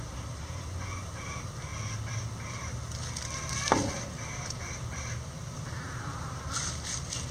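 Bantam chickens foraging in dry leaf litter. A run of quick, faint chirps is heard, then about four seconds in one short, sharp call drops steeply in pitch. Near the end there is a brief rustle of scratching in the leaves.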